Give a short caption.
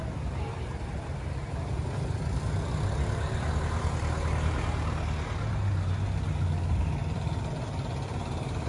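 Street traffic: engines of jeepneys, motorcycles and tricycles running close by in a steady low rumble.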